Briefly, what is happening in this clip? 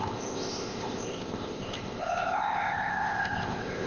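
Insects buzzing in an on-off drone, with short high bird chirps.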